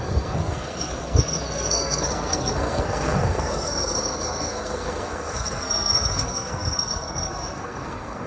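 Roadside traffic noise as a minibus and other vehicles go by, rising a little about a second in and easing after four seconds. Over it, a thin high-pitched shrill comes and goes again and again, with a few dull low thumps.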